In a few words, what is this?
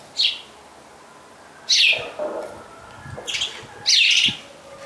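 chicken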